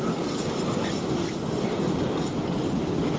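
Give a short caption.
Freight train wagons rolling steadily past at close range: a continuous rumble of steel wheels on the rails with clattering over the rail joints.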